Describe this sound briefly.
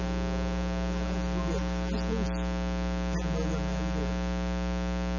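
Steady electrical mains hum, a low buzz made of many even tones, with a few faint brief sounds over it.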